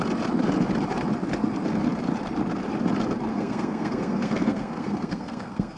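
Dog sled gliding over snow: a steady rushing noise of the runners and wind on the microphone, with a light knock near the end.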